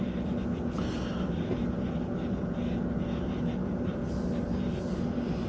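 Steady low room hum with faint scratching and rustling as a lit cigar is turned and handled between the fingers.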